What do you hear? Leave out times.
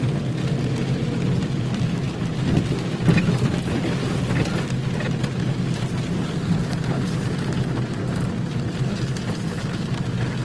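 Rain falling on a car's windshield and roof, heard from inside the cabin over the steady low hum of the car in slow traffic.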